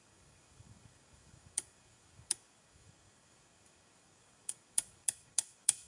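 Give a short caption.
Small hatchet striking a wooden pole: a few scattered sharp knocks.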